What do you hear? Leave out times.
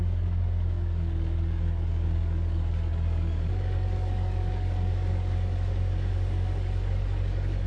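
Bobcat 751 skid-steer loader's diesel engine running steadily while its loader arms lift a large log and set it down. The engine note shifts slightly a couple of times.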